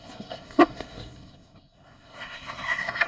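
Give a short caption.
Spotted hyena calling: two short yelps.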